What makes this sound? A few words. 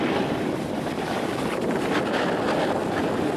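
wind noise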